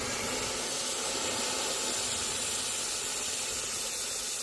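Swimming pool circulation pump running, a steady rushing hiss of motor and water through the pipework.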